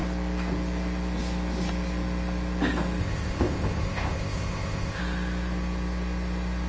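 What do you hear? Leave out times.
Steady electrical mains hum in the recording.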